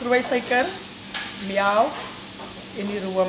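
A woman speaking in three short phrases over a steady background hiss.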